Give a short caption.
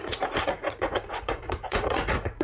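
Cardboard shipping box being cut and pulled open with scissors: an irregular run of clicks, scrapes and taps of blades and cardboard.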